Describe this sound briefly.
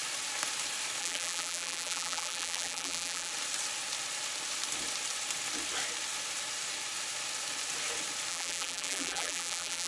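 Ratatouille vegetables (eggplant, onion, tomato) sizzling steadily in a frying pan. A few light knocks of a knife on a wooden cutting board come through the sizzle.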